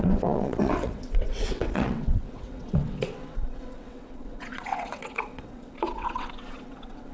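A fruit drink poured from a plastic pitcher into drinking glasses, splashing and gurgling as the glasses fill, with a few knocks near the start.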